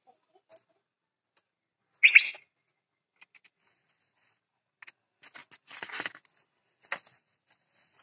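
A hen in the coop gives one short, loud squawk about two seconds in, after a few faint low clucks. Rustling and scraping in the dry straw of the nest box follow in the second half.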